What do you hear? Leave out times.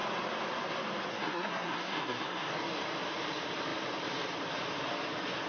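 Airbus A380 jet airliner flying low overhead, its four turbofan engines giving a loud, steady jet rumble as it banks away.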